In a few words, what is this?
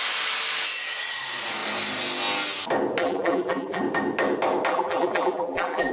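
welder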